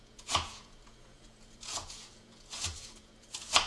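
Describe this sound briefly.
Kitchen knife chopping garlic on a plastic cutting board.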